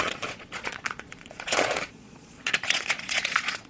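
Pink plastic shipping mailers crinkling and rustling as they are handled and an order is packed. The sound comes in irregular bursts, the loudest about two seconds in and a longer run near the end.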